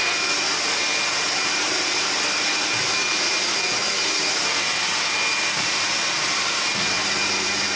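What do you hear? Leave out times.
A steady rush of blown air with a thin, high motor whine, like an electric blower running.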